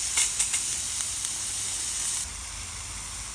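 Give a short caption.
Partridge breast sizzling in a hot metal dish on a Swedish candle fire, just turned over, with a few small crackles.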